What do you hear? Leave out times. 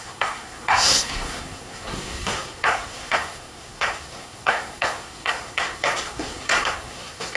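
Chalk writing on a blackboard.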